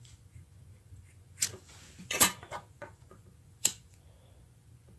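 Scissors snipping nylon paracord: a few sharp snips between about one and a half and three seconds in. Just before four seconds comes a single sharp click as a disposable lighter is struck.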